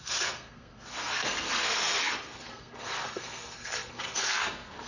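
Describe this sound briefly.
Trowel blade scraping over a concrete floor, spreading a thin coat of wet cement microtopping overlay.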